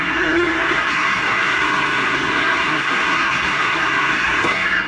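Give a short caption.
J A Fay & Egan No. 400 wood lathe's three-phase motorized headstock running with a steady whine while its speed control is worked.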